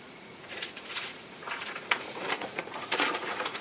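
Teflon pressing sheet being handled and peeled back off a piece of heat-distressed Tyvek, giving a run of crinkling rustles that starts about a second in and lasts about three seconds.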